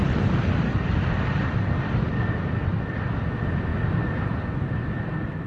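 Jet airliner flying by: a steady rushing engine noise, with a thin high whine joining about one and a half seconds in, fading gradually toward the end.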